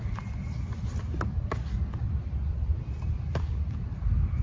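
Tarot cards being handled and moved through a deck held in the hands, with a few sharp card snaps, the loudest nearly two seconds in, over a steady low rumble.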